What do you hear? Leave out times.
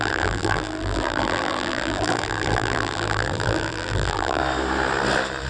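Align T-Rex 700 radio-controlled helicopter flying, its rotor and motor sound rising and falling as it manoeuvres, with wind buffeting the microphone.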